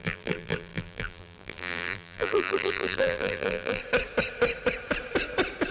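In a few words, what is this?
laughter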